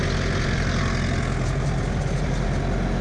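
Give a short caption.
Farm tractor's diesel engine running steadily at a constant speed.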